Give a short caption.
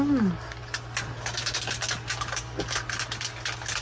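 Foil and plastic wrappers of mini alfajores crinkling and crackling in a run of small clicks as they are unwrapped.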